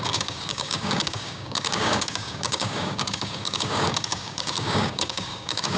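Camera shutters clicking in quick clusters of two to four, recurring every half second or so.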